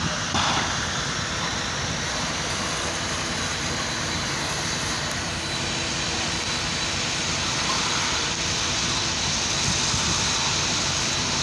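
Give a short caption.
Fire engines running steadily at a fire scene, a constant engine drone.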